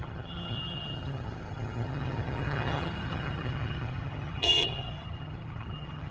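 Motorcycle engine running steadily under way, with road and tyre noise on a wet street. A short, loud vehicle horn honk comes about four and a half seconds in, and fainter horn toots come about half a second in.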